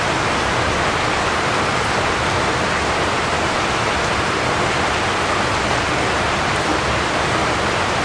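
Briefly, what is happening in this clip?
Steady, heavy rain hissing down in a thunderstorm.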